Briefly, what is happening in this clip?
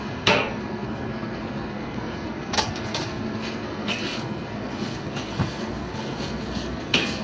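Metal spatula clinking and scraping against a wok while stir-frying noodles and bean sprouts: about six sharp clinks at irregular intervals.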